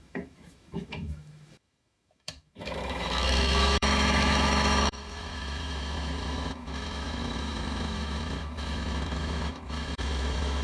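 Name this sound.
scroll saw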